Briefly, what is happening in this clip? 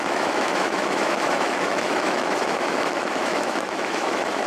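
Steady rain falling on a flysheet tarp shelter, a dense, even patter that does not let up.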